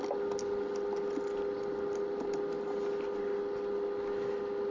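A steady hum of several fixed tones, with faint light clicks and rustling as balance-lead connectors on lithium battery modules are handled with gloved hands.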